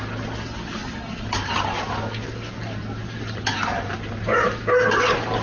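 Cooking utensil knocking and scraping in a large pot of stew, three sharp knocks about two seconds apart, over a steady low hum.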